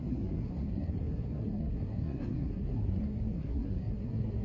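Steady cabin noise of an Airbus A320 on approach, heard from inside the cabin: engine and airflow noise, a deep, even rumble that holds level throughout.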